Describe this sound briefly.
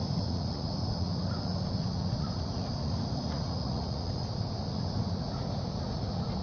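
Steady high-pitched chorus of outdoor insects, crickets, running evenly over a low background rumble.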